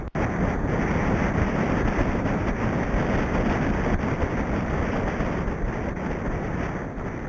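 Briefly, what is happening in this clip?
Wind rushing over the microphone of a camera on a moving mountain bike, mixed with tyre and road noise from the tarmac lane.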